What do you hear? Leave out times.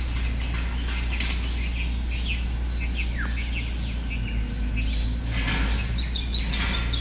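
Birds chirping and calling in the surrounding trees.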